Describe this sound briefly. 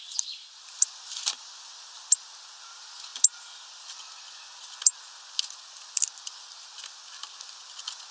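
Great spotted woodpecker pecking at a mesh feeder bag: irregular sharp taps, a few of them much louder, over a faint high hiss.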